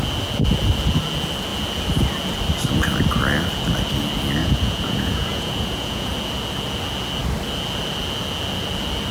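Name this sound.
cricket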